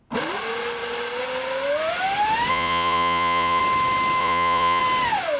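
GoolRC 4082 1900kV brushless inrunner motor driving a 6x8 propeller, a 7x8 cut down to 6 inches, on a thrust stand. It starts suddenly and its whine climbs over about two seconds to full throttle, holds steady over loud propeller wind noise, then winds down and stops near the end.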